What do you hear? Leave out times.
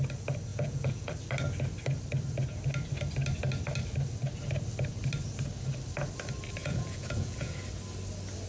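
Brown liquid sauce poured into a hot wok of baby octopus, with a couple of sharp knocks.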